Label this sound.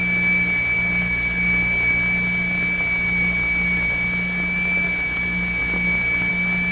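electronic tone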